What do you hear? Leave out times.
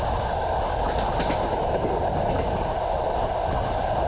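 Passenger train carriage running at speed, heard at the carriage window: a steady rumble of wheels on rails mixed with rushing air.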